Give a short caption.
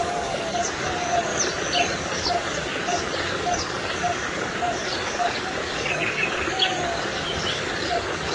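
Coppersmith barbet giving its metronomic call.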